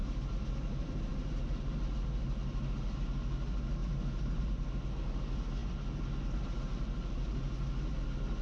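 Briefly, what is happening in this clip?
Bizon Rekord combine harvester running steadily: a heavy low drone with a faint steady whine above it.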